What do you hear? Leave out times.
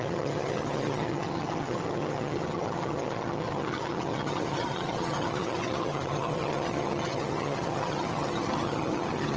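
Ursus C-360 3P tractor's three-cylinder Perkins diesel engine running steadily while pulling a seed drill.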